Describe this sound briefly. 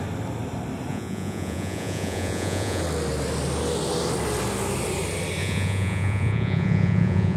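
Street traffic.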